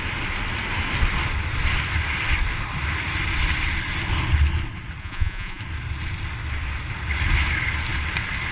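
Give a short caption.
Wind buffeting a helmet-mounted camera's microphone over the rumble and rattle of a downhill mountain bike running fast on a dirt track, with sharp knocks from bumps.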